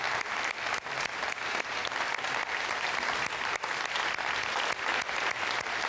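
Congregation applauding: a dense, even patter of many hands clapping, with loud, sharp single claps standing out about three times a second.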